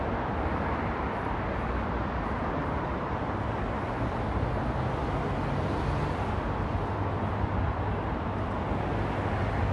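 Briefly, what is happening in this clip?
Steady city street traffic noise from a multi-lane avenue, with the low engine hum of passing vehicles rising and falling.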